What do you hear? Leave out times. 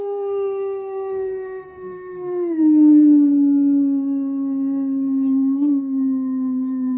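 A long, unbroken human howl that falls slowly in pitch, started to get the German shepherd puppies howling.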